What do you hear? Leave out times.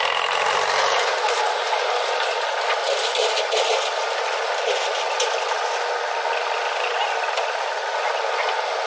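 Diesel engine of a JCB 3DX backhoe loader running steadily as the backhoe arm works.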